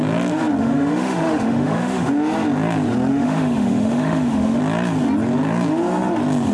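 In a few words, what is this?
UTV engine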